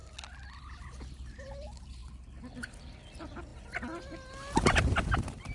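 Hens giving soft, scattered clucks while pecking at wheat, then a sudden loud flurry of wing-flapping and squawking about four and a half seconds in as a hen is grabbed.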